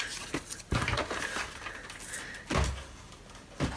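A few faint knocks and rustles of paper and a paper trimmer being handled on a tabletop, the loudest knock a little under three seconds in.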